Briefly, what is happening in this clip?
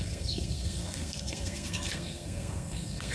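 Small birds chirping faintly and intermittently.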